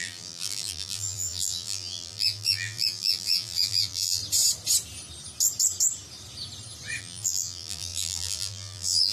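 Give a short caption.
Caged male Van Hasselt's sunbird (kolibri ninja) singing vigorously: rapid, high twittering chirps and trills in repeated loud bursts, with short lower notes in between.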